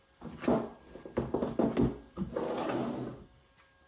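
Handling noise of a pistol being lifted out of the foam insert of a hard plastic ammo-crate case. There is a sharp plastic knock about two-thirds of a second in, a few lighter clicks, then about a second of scraping as the crate is slid across the table.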